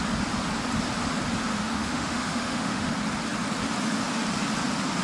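Steady rush of stream water running over stones, an even, unbroken noise.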